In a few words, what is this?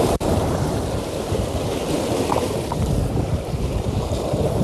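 sea waves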